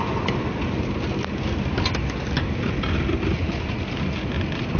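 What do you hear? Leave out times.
Engine of the concrete-pouring machinery running steadily, with scattered sharp metallic clicks and knocks.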